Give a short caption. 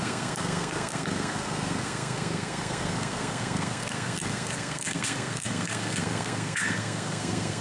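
Maine coon mother cat purring steadily and low while her kittens nurse.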